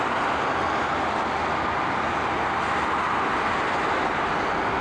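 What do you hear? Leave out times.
Steady whine and rumble of an Airbus A340 jet airliner on the taxiway, its tones drifting slightly in pitch.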